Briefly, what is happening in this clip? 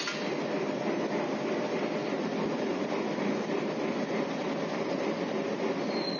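Diesel locomotive running steadily at close range as it is brought up to a passenger coach for coupling.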